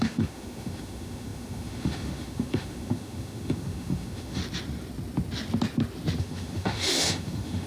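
Scattered light clicks and taps from objects being handled, with a short rustle about six and a half seconds in.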